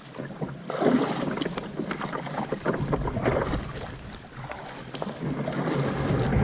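Wind buffeting the microphone, with a low rumble that grows stronger over the last couple of seconds, over scattered knocks and clicks.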